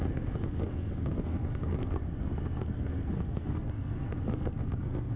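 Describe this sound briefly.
Car driving steadily on a road: constant engine and tyre noise with a low hum.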